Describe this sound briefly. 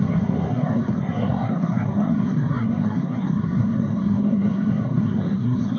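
Off-road mud-bog rig's engine idling steadily while the rig sits stuck in the mud pit. Crowd voices chatter over it.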